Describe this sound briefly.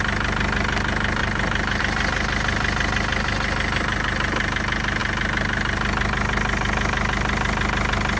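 Mercedes-Benz OM611 2.2 CDI four-cylinder diesel engine: a few sharp clicks.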